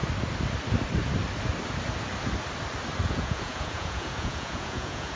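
Tumpak Sewu, a tall curtain-like tiered waterfall: water falling and crashing, a steady, dense rush with irregular low rumbles running through it.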